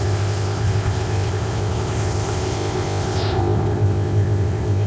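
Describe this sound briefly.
Inboard engine of a wooden hua-chik passenger boat running steadily under way, a constant low drone.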